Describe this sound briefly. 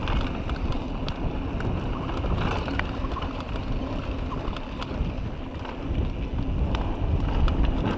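Mountain bike riding fast down a rough dirt single track, heard from an action camera on the bike: a steady rumble of wind on the microphone and tyres on the trail, with constant rattling and knocking from the bike over the bumps.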